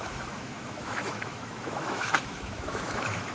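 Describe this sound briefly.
Shallow rocky creek trickling over stones, with footsteps crunching and knocking on loose stones and gravel at irregular intervals.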